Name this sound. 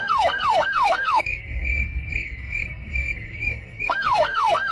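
siren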